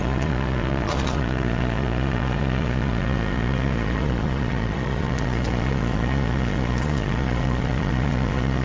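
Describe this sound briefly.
Kubota tractor's diesel engine running steadily under way, with a few light rattles early on.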